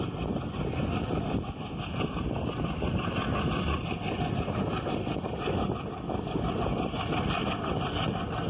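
Steady rumble and rushing air of a vehicle in motion, with no distinct engine note.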